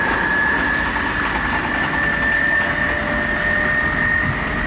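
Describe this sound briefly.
Munich S-Bahn class 423 electric multiple unit accelerating away, its traction motors and inverters giving a steady whine that slowly rises in pitch, over a low rumble.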